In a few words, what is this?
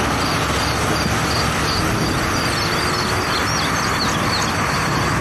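insects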